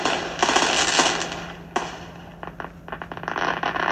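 Crinkling and rustling of something handled right next to the microphone, in irregular bursts that stop abruptly after about two seconds, then scattered clicks and a shorter rustle near the end.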